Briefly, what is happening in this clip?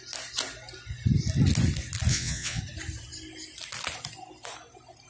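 Clear plastic coin-album pages crinkling and clicking under fingers handling the coins in their pockets.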